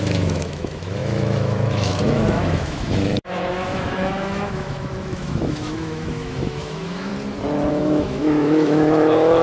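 Rally car engines at full throttle on a gravel stage: a Subaru Impreza rally car revs hard, its pitch rising and falling through gear changes as it slides past and pulls away. After a brief dropout about a third of the way in, the next rally car's engine is heard approaching, louder and higher-pitched near the end.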